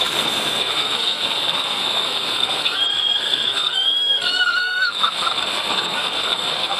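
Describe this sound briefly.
Rushing white water pouring over a natural rock waterslide in a jungle stream, a steady splashing rush.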